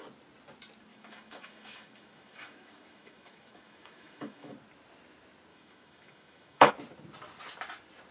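Scattered light clicks and rustles of hands handling an electric unicycle pedal and tools on a workbench, with one sharp knock about three-quarters of the way through, the loudest sound.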